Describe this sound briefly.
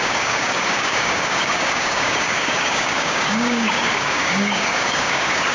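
Tawny fish owl hooting.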